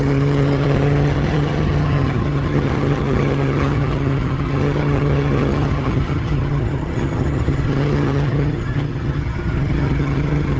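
Suzuki GSX-S125's single-cylinder 125 cc engine running as the bike rides over cobblestones, its pitch rising for about two seconds and then dropping, then varying with the throttle.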